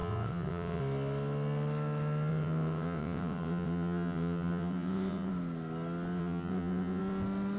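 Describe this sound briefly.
Johnson 15 hp outboard motor opened up.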